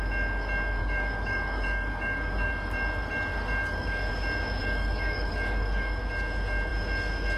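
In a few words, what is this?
level crossing bell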